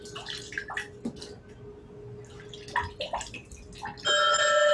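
Water splashing and dripping in small irregular splashes as hands wash forearms in a basin. About four seconds in, a loud, steady, ringing chord of several held pitches starts.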